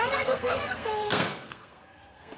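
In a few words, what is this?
fireworks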